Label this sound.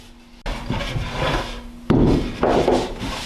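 cordless drill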